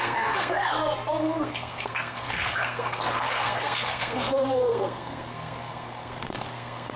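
Water splashing in a bathtub mixed with voices that form no clear words. A few sharp clicks follow near the end.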